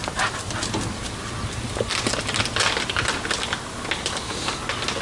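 Dogs' claws clicking on a concrete shop floor as they walk about, in light, irregular ticks.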